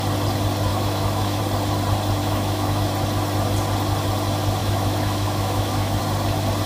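AEG Öko-Lavamat 88840 front-loading washing machine filling with water for its softener rinse: water running steadily into the drum over a steady low hum.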